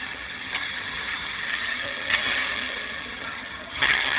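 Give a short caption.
Ice skate blades scraping and carving on rink ice.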